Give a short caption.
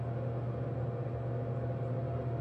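Steady low mechanical hum with a thin, fainter higher tone held over it, unchanging throughout.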